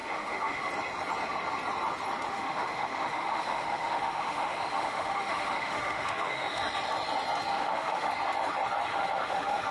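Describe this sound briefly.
Tinplate toy trains running on metal track.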